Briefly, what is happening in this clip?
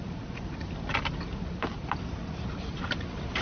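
Clear plastic takeout containers being handled: a few sharp clicks, soft crinkling.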